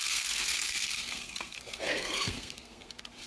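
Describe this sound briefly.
Small green pebbles poured from a clear bowl into a clear plastic bucket, filling the gaps around the big rocks already inside. A hissing rattle of little stones comes in about six pours with short pauses between.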